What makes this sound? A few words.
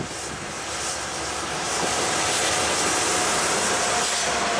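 freight train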